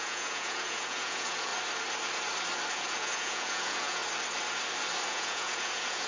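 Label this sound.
lathe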